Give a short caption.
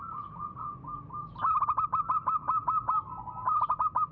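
Zebra dove (perkutut) cooing.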